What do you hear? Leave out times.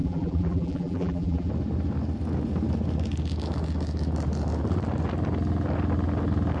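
Motorcycle engine running steadily while under way.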